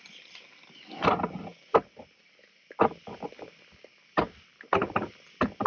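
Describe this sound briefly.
Scattered knocks, clicks and rustles of food, a plastic bag and a plate being handled on a table, a few of them heavy thumps, over a steady high chirring of night insects.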